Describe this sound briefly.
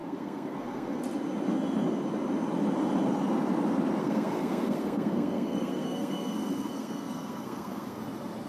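City trams running on street track. The rumble of steel wheels on rail swells as a tram passes close by.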